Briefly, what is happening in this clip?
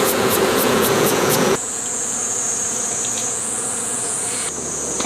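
Swarm of honeybees buzzing, a dense steady hum, at a hive opened for a frame inspection, with a few sharp clicks.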